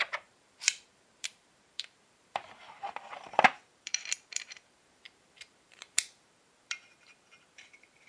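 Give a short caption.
Small metal parts of a V-twin engine model kit clinking, tapping and scraping as they are handled and screwed together by hand: an irregular run of sharp clicks and clinks.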